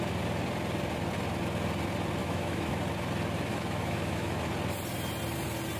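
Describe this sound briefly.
Large band sawmill running steadily, its blade sawing lengthwise through a log.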